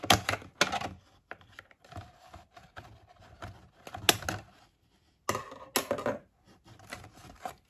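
Hands opening toy packaging: irregular taps, clicks, crinkles and tearing of plastic and paper, in short bursts with brief pauses, thinning out near the end.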